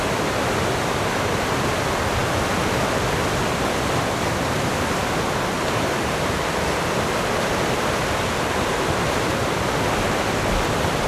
石門婚紗廣場, 富基里 Shimen District - Big waves
Big waves, sound of the waves
Zoom H4n+Rode NT4(soundmap 20120711-10 )
Shimen District, New Taipei City, Taiwan, 11 July 2012